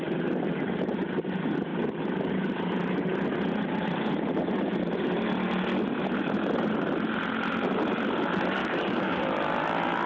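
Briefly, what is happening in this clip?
Small pit bike engine running close by as the bike is ridden around on grass.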